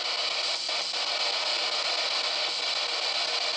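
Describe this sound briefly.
GhostStop S Box spirit box sweeping through radio frequencies in reverse, giving a steady hiss of radio static broken by short clicks and brief dropouts as it steps from station to station.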